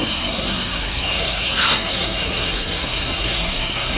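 A steady machine hum with a few high, even whining tones. A short hiss comes about two seconds in.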